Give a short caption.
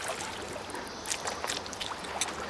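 Water lapping and trickling around a giant otter in a river, with scattered short sharp clicks as it chews a piranha.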